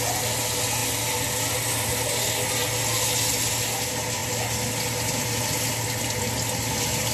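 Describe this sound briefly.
Kitchen faucet running steadily, the stream splashing onto chopped napa cabbage in a stainless steel mesh colander as hands rinse the leaves.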